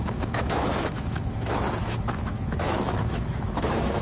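Soft, irregular footsteps on a thin layer of snow over grass.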